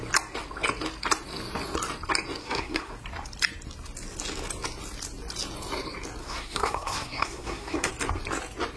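Close-miked biting and chewing of sauced Korean fried chicken, with many irregular crisp clicks and wet crunching sounds.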